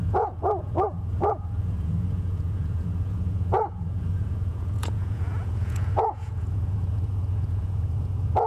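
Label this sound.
dog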